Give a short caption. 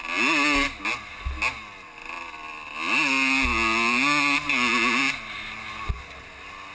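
Honda CR125 two-stroke dirt bike engine, heard from the rider's helmet, revving up and falling back over and over as the throttle is opened and closed, in several loud spells with quieter stretches between. Low knocks from the rough trail and wind rush run underneath.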